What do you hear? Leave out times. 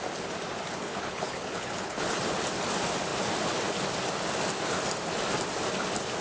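Continuous rasping hiss of a hand grater scraped back and forth over a wooden board, grating a white paste.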